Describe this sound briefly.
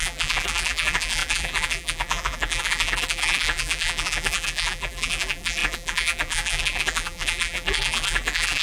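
Continuous typing on a custom 65% mechanical keyboard: a Tofu65 case with lubed and filmed JWK Alpaca linear switches and NP PBT keycaps. Rapid, even keystroke clacks with a couple of brief pauses.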